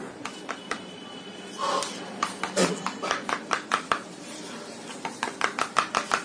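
Raw eggs being beaten with a metal spoon in a paper bowl: quick clicking strokes, about five a second, in two runs with a short pause about four seconds in.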